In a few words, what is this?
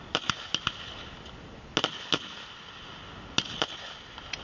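fireworks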